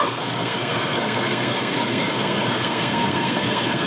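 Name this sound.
ice shaver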